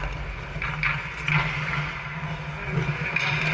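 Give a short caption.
Ice hockey play on a rink.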